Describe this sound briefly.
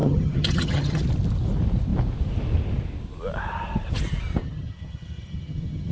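Wind buffeting the microphone: a loud, steady, low rumble that rises and falls in gusts.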